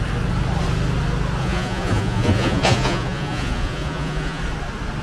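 Ambience of a narrow city street: a steady low machine hum under general street noise, with one sharp knock about three seconds in.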